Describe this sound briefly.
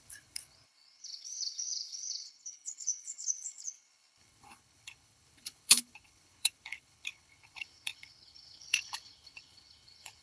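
A metal spoon clinking and scraping against a small glazed clay pot while kashk is stirred, in irregular sharp taps.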